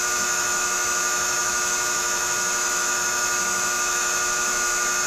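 Steady hum of an electric fan running, a constant drone with several fixed tones.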